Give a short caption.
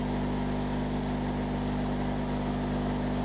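Stick welding: the arc crackles and sputters irregularly over the steady drone of the welding machine.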